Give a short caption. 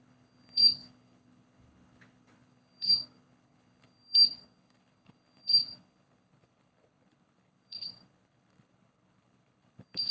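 Escornabot robot running a programmed sequence of moves.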